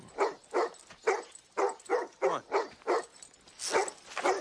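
German Shepherd barking repeatedly, about two sharp barks a second.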